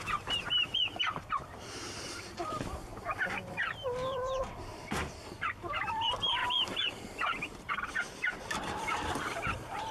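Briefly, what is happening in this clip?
Brown laying hens and other poultry calling over and over in short rising and falling clucks and chirps as fresh greens are brought to them.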